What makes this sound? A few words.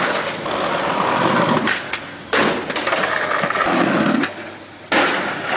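skateboard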